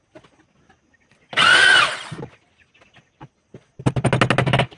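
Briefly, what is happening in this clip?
Corded electric drill run in three short bursts, boring holes into a wooden chair rail; the last burst is a rapid stutter of pulses.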